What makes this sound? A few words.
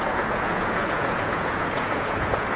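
applause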